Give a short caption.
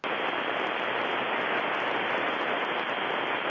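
Icom IC-746PRO receiver's FM squelch opening on hiss in three abrupt bursts.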